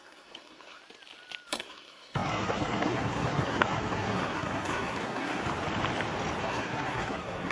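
Wind rushing over the microphone of a camera riding on a mountain bike downhill, with tyre noise from the track. It cuts in suddenly about two seconds in, as a loud, even rush, after a quieter stretch with only faint clicks.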